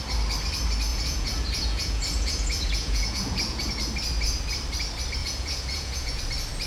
Soundscapes > Nature
250515 21h17 Albi - Parc Pratgraussals lac - West
Subject : Recording a park in Albi called PratGraussal, which has a lake. Date YMD : 2025 05 15 (Thursday) 21h17 Location : Albi 81000 Occitanie France. Hardware : Tascam FR-AV2, Rode NT5 in a ORTF configuration with WS8 windshields. Weather : Processing : Trimmed and Normalized in Audacity. Probably some fade in/out.
2025, 81000, Albi, birds, Field-Recording, FR-AV2, Graussals, May, NT5, Orat, ORTF, Park, Prat-Graussals, Rode, Tascam, thursday